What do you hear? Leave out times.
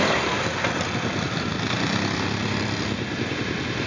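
Quad bike (ATV) engines passing one after another on a dirt trail.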